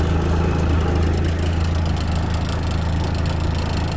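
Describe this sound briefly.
Evinrude E-TEC 50 hp two-stroke outboard idling steadily with its lower unit in a tub of water, which it churns; it is extremely quiet for a two-stroke. This is a tub test, and the water pump is working.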